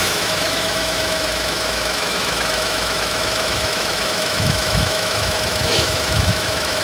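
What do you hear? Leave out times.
A VW Polo's 1.2-litre three-cylinder petrol engine is started.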